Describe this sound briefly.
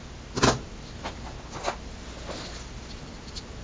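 A few light clicks and knocks of colored pencils being put down and picked up on the desk.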